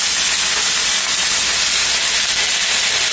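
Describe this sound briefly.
Hake fillets sizzling in hot oil in a frying pan, with scattered scrapes and taps of a spatula as the pieces are nudged and pressed.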